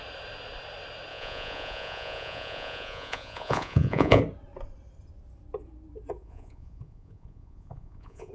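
Hot air gun blowing a steady hiss while heating a plastic gear, then a few loud knocks around three to four seconds in as the hiss cuts off. Faint clicks and taps follow.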